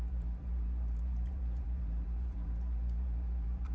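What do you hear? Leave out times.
A steady low hum dominates, with faint scattered light clicks and trickles as blue silver-cleaning liquid is poured from a small bottle into a plastic bowl.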